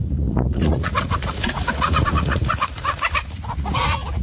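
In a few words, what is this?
chicken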